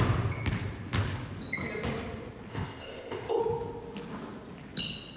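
Basketball game in a gym: the ball thuds on the hardwood floor and sneakers squeak in short high chirps, all echoing in the large hall. The loudest thuds come right at the start.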